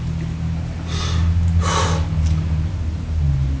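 A man breathing, two soft breaths about a second apart, over a steady low hum.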